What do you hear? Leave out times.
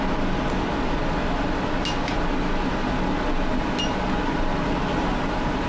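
Steady whir of a fan running.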